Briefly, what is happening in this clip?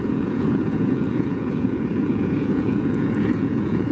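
Gas burner of a refractory-brick melting furnace running with a steady roar while aluminum melts in the crucible.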